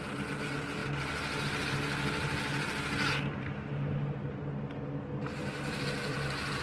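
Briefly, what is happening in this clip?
Screws being driven into the engine cover of an Echo HC2020 hedge trimmer. There are two steady stretches of grinding.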